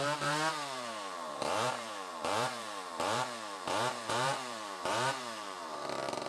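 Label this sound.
chainsaw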